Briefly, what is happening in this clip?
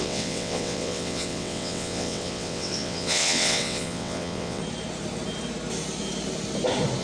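Small electric commuter train rolling in along the rails and coming to a stop, its wheels and motors running steadily.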